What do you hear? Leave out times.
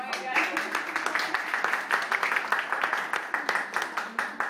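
A roomful of people clapping together.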